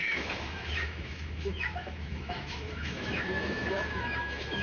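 Birds calling in short, scattered notes, with one thin held note in the second half, over a steady low rumble.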